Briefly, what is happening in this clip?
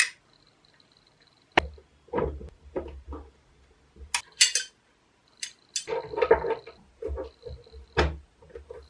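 Steel chisels and tool bits clicking and knocking as they are pressed into spring clips and set into a painted sheet-metal tool case, with short scrapes between the knocks.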